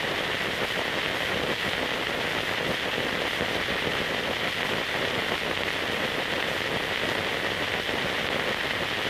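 Steady hiss with fine crackle: the noise floor of an old film transfer that has no soundtrack.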